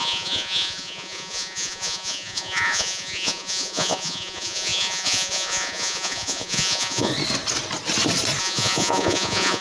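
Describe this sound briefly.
Metal tools and copper tubing clinking and tapping irregularly during work on a deep freezer's compressor pipework.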